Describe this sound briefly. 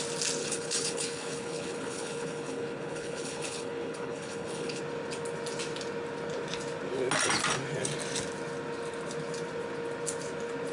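Irregular clinks and knocks of kitchen utensils and dishes handled on a worktop.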